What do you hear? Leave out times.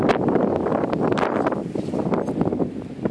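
Wind buffeting the microphone in a loud, steady rush, with a few knocks as the camera is handled and turned.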